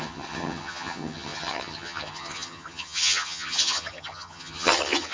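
Lake water sloshing and trickling in irregular splashes as a digging sieve is rinsed in the shallows; the loudest splash comes about four and a half seconds in.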